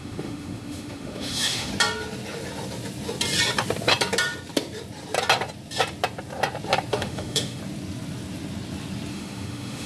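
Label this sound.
pots and pans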